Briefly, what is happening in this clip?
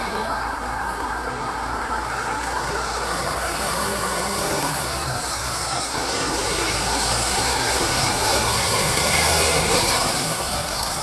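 Heavy diesel trucks, Scanias among them, driving past one after another, engines running and tyres rolling on the road.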